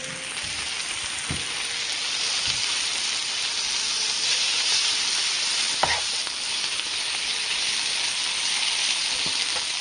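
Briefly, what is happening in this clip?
Spinach and dandelion, honeysuckle and violet flowers sizzling steadily as they sauté in a frying pan.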